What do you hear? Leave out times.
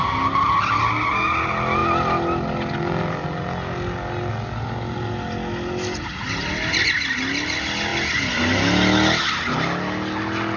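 Car engine revved up and down again and again, its pitch rising and falling in repeated sweeps, with tyre squeal, as in burnouts or drifting.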